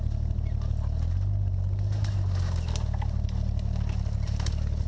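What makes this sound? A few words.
Jeep engine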